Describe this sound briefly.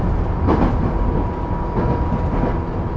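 Inside a JR 205 series (600 subseries) electric commuter train running between stations: a steady rumble of wheels on rail with a thin whine.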